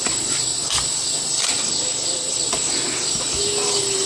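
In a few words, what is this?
insects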